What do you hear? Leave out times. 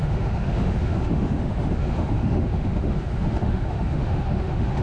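Steady wind buffeting the microphone with a low rumble underneath, as from a camera carried on a road bicycle at race speed. A few faint clicks.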